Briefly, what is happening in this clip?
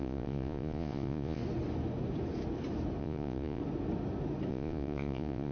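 Steady low background rumble, with a few faint light ticks from a wire and soldering iron being handled at a small circuit board.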